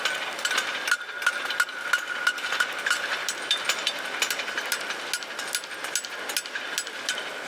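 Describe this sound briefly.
Blacksmiths' hand hammers forging steel bar on anvils.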